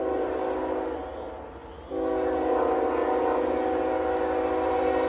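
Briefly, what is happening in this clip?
Approaching train's air horn sounding a chord of several notes.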